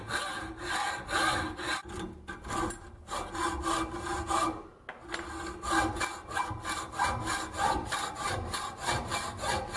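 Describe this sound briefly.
Hand hacksaw cutting through flat steel strap clamped in a bench vise: rapid, even back-and-forth strokes, stopping briefly a few times.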